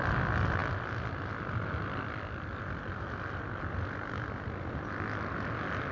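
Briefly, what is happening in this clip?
A pack of about thirty Honda CB 300R single-cylinder motorcycles on the formation lap, their engines running together as one dense sound.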